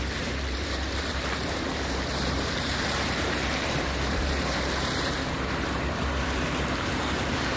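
Steady rush of wind and water on a moving sailing yacht, over the low, even drone of its inboard engine running under way.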